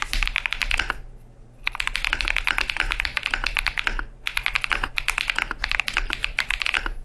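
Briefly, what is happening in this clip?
Typing on a Monsgeek M2 aluminium mechanical keyboard fitted with Akko V3 Cream Blue tactile switches: fast runs of keystrokes broken by short pauses.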